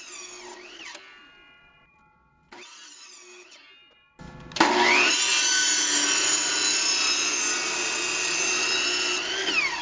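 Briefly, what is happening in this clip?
Electric chop saw (compound miter saw) motor spinning up and winding down in two short runs.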